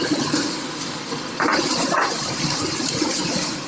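Chicken and diced radish sizzling in hot oil in a wok, a steady hiss that eases a little. Two short sharp sounds stand out about a second and a half and two seconds in.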